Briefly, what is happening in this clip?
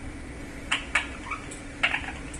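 Budgerigar chattering with its head inside a small hanging bell.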